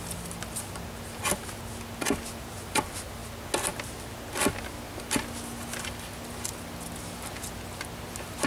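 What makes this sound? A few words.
knife whittling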